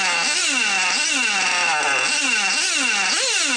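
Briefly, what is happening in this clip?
Picco Otto .21 seven-port nitro glow engine in a 1/8-scale on-road RC car.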